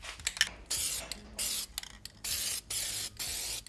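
Aerosol can of flat black spray paint hissing in short bursts, about four of them, each under a second with brief pauses between. A few light clicks come just before the first burst.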